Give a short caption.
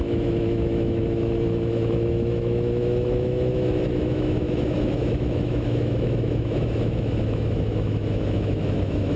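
Yamaha FZ1 sport motorcycle's engine, heard from the rider's helmet over the rush of wind.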